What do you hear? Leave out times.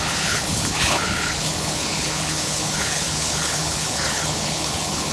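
Harsh, crow-like bird calls.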